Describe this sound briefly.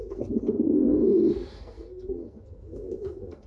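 Rafeño pouter pigeon cooing.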